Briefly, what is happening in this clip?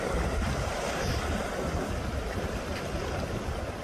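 Seawater washing and splashing against the rocks of a rock wall, with wind rumbling on the microphone.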